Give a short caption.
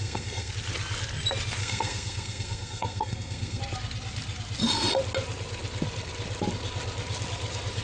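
Diced carrots and peas sizzling in oil and masala in a clay handi while a wooden spoon stirs them, knocking irregularly against the pot's clay sides.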